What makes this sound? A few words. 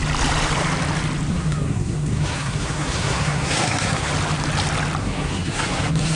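ocean waves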